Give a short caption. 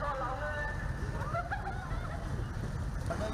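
Street ambience: indistinct chatter of people's voices over a steady low rumble of traffic.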